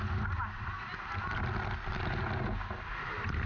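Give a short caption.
Water from a fire hose spraying and splashing at close range, a steady rushing hiss, over a steady low rumble, with voices in the background.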